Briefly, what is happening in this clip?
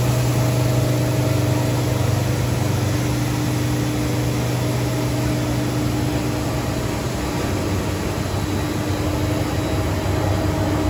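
Plastic film recycling and pelletizing line running: a steady mechanical hum of motors and blowers with a strong low drone, unchanging apart from small swells in loudness.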